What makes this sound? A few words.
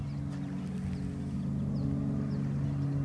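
engine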